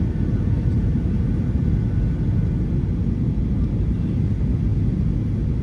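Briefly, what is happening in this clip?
Steady low rumble of engine and airflow noise inside the cabin of a Boeing 737-800 with CFM56-7B engines, heard from a window seat.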